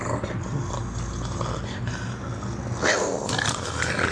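Boston Terrier play-growling as it lunges and snaps at a hand, getting louder about three seconds in with a burst of quick clicks and scuffles.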